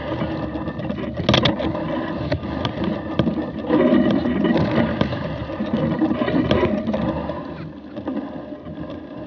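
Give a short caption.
Mountain bike ridden slowly over rough, wet grass: a steady rattling rumble from the bike and camera mount, with scattered sharp knocks and clicks.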